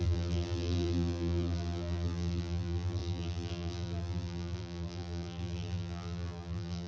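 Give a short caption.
Continuous low rumbling background noise.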